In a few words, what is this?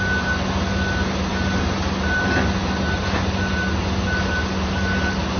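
reversing alarm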